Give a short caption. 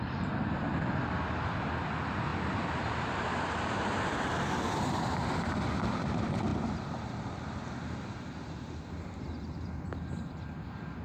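Airliner flying over.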